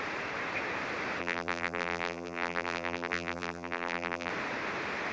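Steady hiss and static from a shortwave receiver tuned to an SSB voice channel on the 40-metre band, with no signal on the frequency between transmissions.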